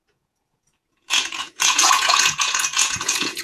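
Ice cubes clinking and rattling against the sides of a textured glass tumbler as it is swirled by hand, a rapid run of clinks starting a little under halfway in.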